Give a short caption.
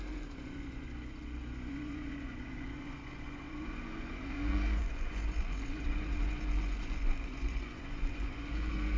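Jawa 638 two-stroke twin motorcycle engine pulling away and being ridden, its note rising and dropping several times through the gears. Heavy wind buffets the microphone underneath.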